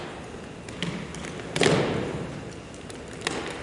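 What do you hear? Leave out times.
Unarmed exhibition drill team's body percussion: rapid, rhythmic stomps and hand slaps ringing in a hardwood-floored gym.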